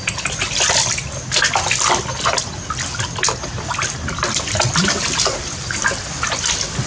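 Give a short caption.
Water sloshing and splashing in a plastic basin as hands wash a baby monkey sitting in it, in many small, irregular splashes and trickles.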